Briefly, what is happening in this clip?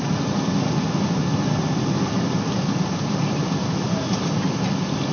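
Steady roar of an airliner's jet engines and rushing air heard inside the passenger cabin during the approach to landing, with a faint steady high whine over it.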